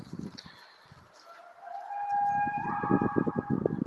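A long, drawn-out animal-like cry, held on one pitch and then stepping up higher partway through, over a rough low rumbling. It sounds like a large animal calling, but its source is unidentified.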